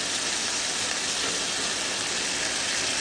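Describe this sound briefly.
Sliced pork kidneys sizzling steadily in a frying pan over high heat, with the liquid the kidneys have given off bubbling and cooking away.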